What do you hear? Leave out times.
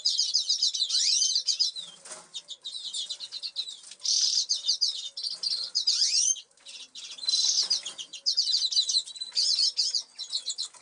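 Canaries singing: rapid high trills and chirps in long phrases broken by short pauses, over scattered small clicks and rustles.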